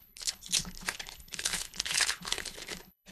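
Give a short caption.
Foil trading-card pack wrappers being torn open and crinkled by hand, in several bursts of crackling with short breaks between.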